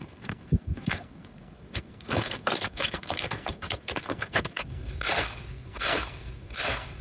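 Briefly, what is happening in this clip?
Hands squeezing, poking and kneading slime: a steady run of sticky clicks, pops and crackles as air pockets burst.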